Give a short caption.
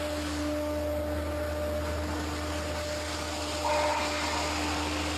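Fire truck engine running, a steady drone with a constant hum.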